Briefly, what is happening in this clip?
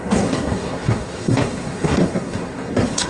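Footsteps climbing the stairs of a double-deck TGV carriage.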